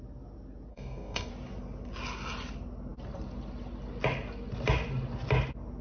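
A knife slicing a peeled banana on a wooden chopping board, the blade knocking sharply on the board three times, about two-thirds of a second apart, in the second half. Before that comes a single click and a brief rustle.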